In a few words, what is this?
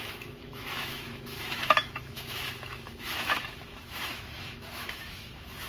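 broom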